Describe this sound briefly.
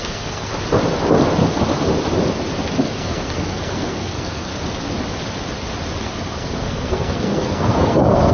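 Thunderstorm: steady rain with several rolls of thunder.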